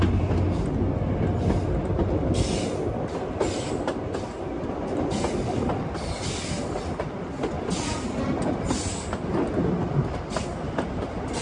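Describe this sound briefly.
Class 43 High Speed Train with Mark 3 coaches running along the line, heard from an open window just behind the power car.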